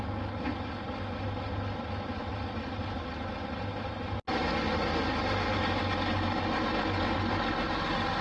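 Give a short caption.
Nissan Diesel city bus's diesel engine idling steadily.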